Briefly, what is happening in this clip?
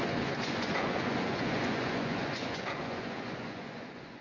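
Spindle rotary veneer peeling lathe running: a loud, dense, steady machine noise with a few faint knocks.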